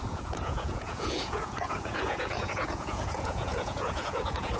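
A dog panting close by, quick breathy puffs after running to fetch a ball.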